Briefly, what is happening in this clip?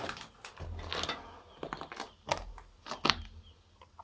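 Footsteps crunching on gravel and dirt.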